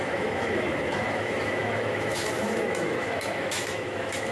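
Busy meat-market din: a constant murmur of voices and clatter, with a handful of sharp clinks and knocks from butchers' knives and cleavers in the second half.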